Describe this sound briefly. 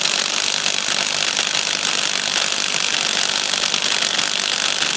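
HPT MA-IW155N cordless impact wrench hammering steadily at full power in reverse, working a bolt loose against a hydraulic torque tester loaded to 1,500 psi.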